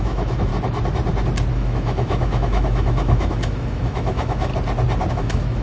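Fine nib of a Kaweco AL Sport fountain pen scratching quickly back and forth on planner paper as an ink swatch is scribbled, with a few sharp ticks along the way.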